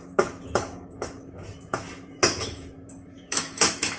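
Kitchen utensils and containers clinking and knocking as they are handled and set down on a countertop, about ten sharp strikes, irregularly spaced, stopping shortly before the end. A faint steady hum runs underneath.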